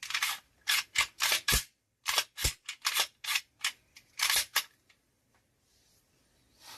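Semi-automatic pistol being handled, its slide racked back and locked open for a chamber check: a quick run of a dozen or so sharp metallic clicks and clacks over about four seconds, the loudest about one and a half, two and a half and four and a half seconds in.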